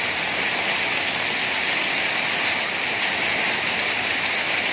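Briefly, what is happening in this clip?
Very heavy rain pouring down and splashing on a street, steady throughout.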